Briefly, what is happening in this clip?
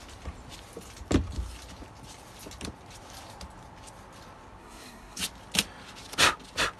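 Small metal parts and hardware clicking and tapping as they are handled and fitted by hand.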